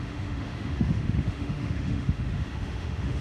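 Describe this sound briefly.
Double-stack container train's well cars rolling past: a steady low rumble and clatter of steel wheels on the rails.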